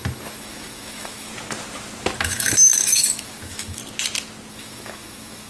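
A ring of keys jingling as it is lifted out of a wooden valet tray, loudest about halfway through, with a few light clicks and knocks of other small items being picked up. A faint steady low hum runs underneath.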